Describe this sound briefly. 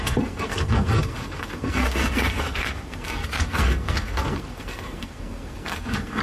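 Serrated bread knife sawing through a small whole-wheat loaf on a wooden cutting board, in repeated back-and-forth strokes.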